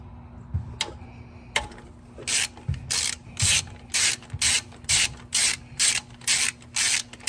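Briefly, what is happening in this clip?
Hand ratchet with a 12 mm socket backing out a bolt on an engine bracket: a few scattered clicks.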